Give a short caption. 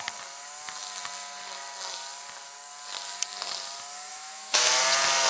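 A motor's steady droning hum, its pitch wavering slightly, with scattered small clicks and knocks.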